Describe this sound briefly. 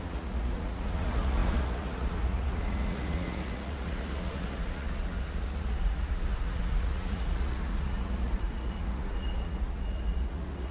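Road traffic on a busy city street: engines running and tyres passing in a steady rumble.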